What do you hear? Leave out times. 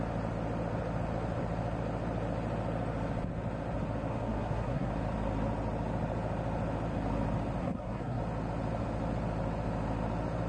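Diesel engines of a JCB 3DX backhoe loader and a Sonalika tractor running steadily side by side.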